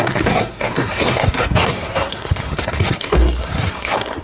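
Handling noise close to a phone's microphone: a quick run of rustles, taps and knocks, with a low bump about three and a half seconds in.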